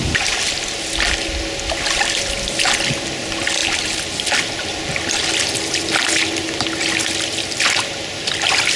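Oars of an inflatable rowboat dipping and splashing in shallow water as it is rowed, one stroke about every second or two, with water trickling off the blades between strokes.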